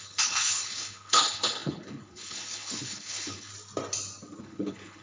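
Plastic carry bag rustling and crinkling as it is handled and set back on a fridge shelf, with a couple of sharp knocks of things against the shelves.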